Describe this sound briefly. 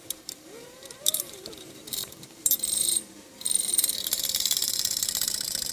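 Metal tools clinking on car suspension parts.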